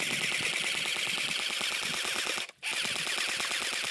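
Aftermath Kirenex Police M4 airsoft electric gun (AEG) firing full-auto on a low battery, a rapid, even stream of shots. It breaks off briefly about two and a half seconds in, then fires a second burst.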